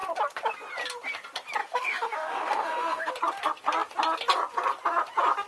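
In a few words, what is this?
chicken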